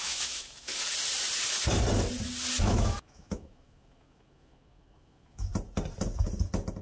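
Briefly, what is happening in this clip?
Kitchen tap water running into a stainless steel sink and bowl in several spells.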